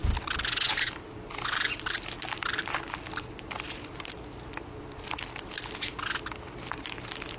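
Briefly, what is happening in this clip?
House sparrows feeding at a bowl of mixed seed: irregular small clicks and crunches of beaks picking at the seed.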